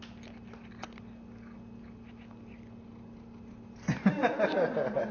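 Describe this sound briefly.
A cat crunching dry kibble: scattered, irregular crisp crunches over a steady low hum.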